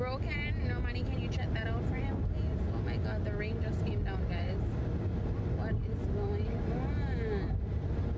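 Steady road and wind rumble inside a moving car's cabin, with voices over it that are too unclear to make out as words.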